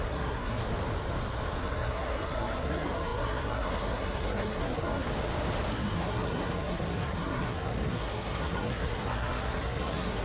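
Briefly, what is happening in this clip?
Steady wind rushing over the microphone of a camera descending a mountain road at speed, mixed with low road rumble from wheels on asphalt.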